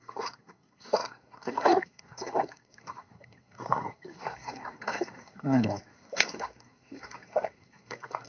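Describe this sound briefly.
Irregular handling noises, with rustles and light knocks, as a hook is baited and a spinning rod is picked up, over faint water trickling and lapping at the shore.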